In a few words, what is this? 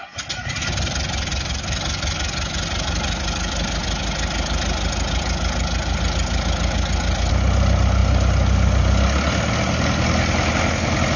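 airplane engine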